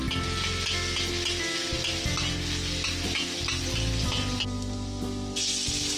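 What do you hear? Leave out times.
Meat sizzling in hot oil in a black wok, with a metal spatula scraping and clicking against the wok as it is stir-fried.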